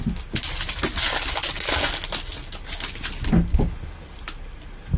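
Foil wrapper of a Bowman baseball card pack being torn open and crinkled, then a few soft knocks as the cards are handled.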